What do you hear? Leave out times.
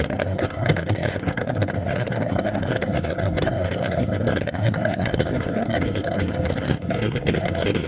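Mountain bike riding over a dry dirt and gravel track, heard through a camera mounted on the bike or rider: a steady rumble of tyres and rattling with constant small clicks and knocks.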